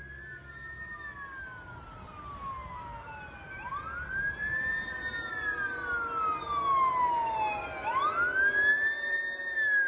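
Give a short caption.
Wailing sirens of Boston Fire Engine 20, a 2020 E-One Typhoon pumper, and dive-rescue unit J20 on an emergency response. The sirens rise and fall over and over, overlapping as two sound together, and grow louder as the trucks approach.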